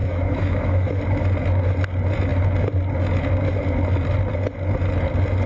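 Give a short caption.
Steady low rumble of wind and road vibration picked up by a seat-post-mounted GoPro Hero 2 on a moving bicycle, with a few small knocks from bumps in the road.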